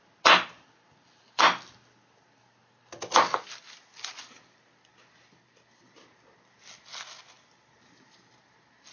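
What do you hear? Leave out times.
Kitchen knife chopping radish greens and ponytail radishes on a wooden cutting board.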